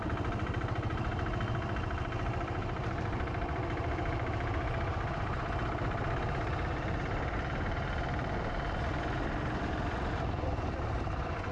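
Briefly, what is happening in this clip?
Auto-rickshaw engine running steadily under way, a fast, even engine beat with road noise, heard from inside the vehicle.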